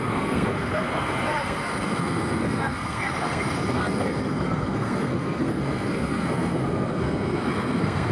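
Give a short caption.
Boeing 747-8F freighter's four turbofan jet engines on landing approach.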